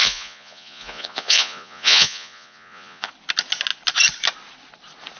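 Pump-action shotgun being loaded: sharp metallic clicks and snaps as shotshells are pushed into the tube magazine, irregularly spaced, with a quick run of clicks in the second half.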